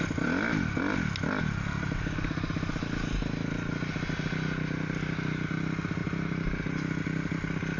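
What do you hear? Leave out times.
Dirt bike engine running at low speed, with a few rising-and-falling swells of throttle.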